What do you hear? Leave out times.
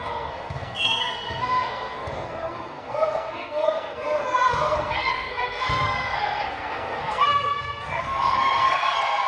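Indoor volleyball rally in a reverberant gym: the ball being struck and hitting the hardwood floor, with players and spectators calling out and shouting throughout.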